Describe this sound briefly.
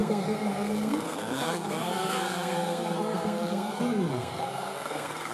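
Several two-stroke 116cc underbone racing motorcycles running hard past and through a corner, their engine notes overlapping and gliding up and down in pitch as they rev, back off and pull away.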